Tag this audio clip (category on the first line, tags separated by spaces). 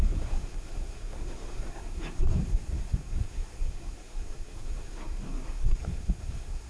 Sound effects > Animals
2025 breath breathing cat elderly female FR-AV2 NT5 Rode sleeping tascam up-close